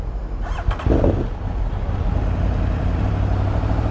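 Superbike engine running steadily as the bike rides off, a steady low drone.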